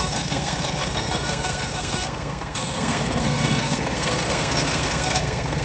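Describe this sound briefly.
Homemade sawmill bandsaw running steadily while its blade rips lengthwise through a slab of acacia wood, a loud continuous machine drone mixed with the rasp of the cut. The sound shifts briefly a few times as the board is fed through.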